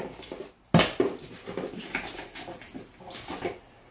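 Rummaging in a cardboard shipping box: items knocking against the cardboard and packaging rustling as a small boxed product is taken out, with a sharp knock about a second in.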